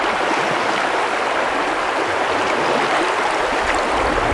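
Shallow river water running over a riffle: a steady hiss of moving water, with a low rumble coming in near the end.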